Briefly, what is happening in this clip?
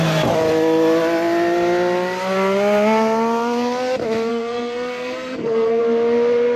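IndyCar race cars with 2.2-litre twin-turbo V6 engines and the 2024 hybrid energy-recovery system at speed on a road course, at full racing volume. The engine note drops through downshifts under braking and climbs again through the gears, over and over, with two long sweeps down and back up.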